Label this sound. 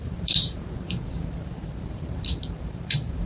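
soap cutting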